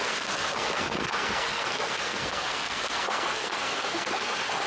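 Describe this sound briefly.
Splashing of a swimmer doing front crawl: irregular small splashes of the arm strokes over a steady wash of water noise.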